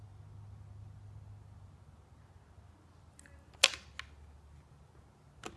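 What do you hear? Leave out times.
A handful of sharp plastic clicks from the buttons of a Genie garage door remote being pressed.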